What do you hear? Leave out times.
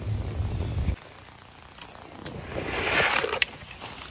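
Soft rustling of clothing, gear and leaf litter as a person handles a vest pouch and moves in woodland undergrowth.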